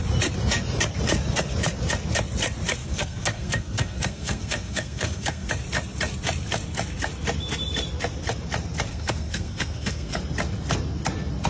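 Crisp puris being crushed and mixed by hand against a steel bowl, making sharp, evenly spaced knocks, about four a second, over a low steady rumble.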